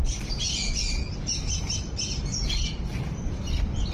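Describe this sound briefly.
Many small birds chirping together in a busy, continuous twitter.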